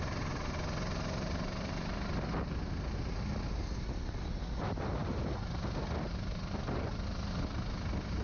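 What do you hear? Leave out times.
Sodi RT8 racing kart's engine running at speed on a lap, heard from the kart itself and largely buried under heavy wind buffeting on the microphone; the faint engine note shifts in pitch through the corners.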